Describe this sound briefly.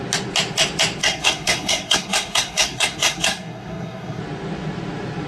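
Small hammer tapping quickly on a 9/16 socket used as a seal driver, pressing a new crankshaft seal into a Stihl MS 200T chainsaw's crankcase.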